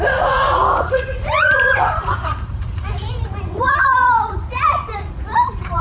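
Young children playing, with high-pitched shrieks and calls whose pitch swoops up and down; the loudest cries come about two and four seconds in.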